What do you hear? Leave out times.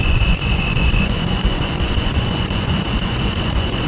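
Wind buffeting the microphone as a steady low rumble, with a steady high-pitched trill running through it.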